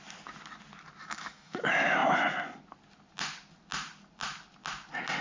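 A sewing needle pricking through photo paper, with a sharp little click at each puncture: about five clicks, roughly half a second apart, in the second half. A brief soft rustle comes about one and a half seconds in.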